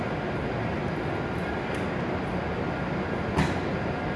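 Steady noise of an E7 series Shinkansen standing at the platform, its onboard equipment running. A sharp click about three and a half seconds in and a lighter one near the end.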